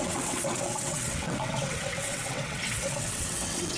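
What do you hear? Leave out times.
Water running in a steady hiss, with scattered clicks and knocks.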